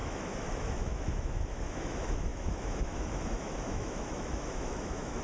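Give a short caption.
Ocean waves washing in steady, continuous surf, with wind rumbling on the microphone.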